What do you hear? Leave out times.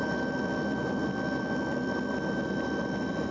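Steady in-flight cabin drone of a YS-11's Rolls-Royce Dart 10 turboprop engines: a constant high whine over a dense low rumble.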